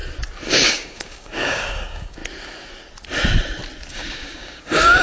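A man breathing hard and walking through dry grass and brush, twigs rustling underfoot, with a short voiced exclamation near the end.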